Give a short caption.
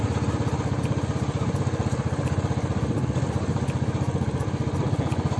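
Motorcycle engine running steadily at an even speed, a fast regular putter with no revving.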